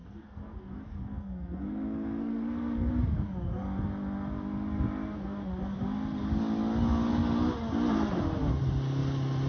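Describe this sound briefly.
Rally car engine at racing speed on a gravel stage, revving up and dropping back through gear changes and growing louder as it approaches.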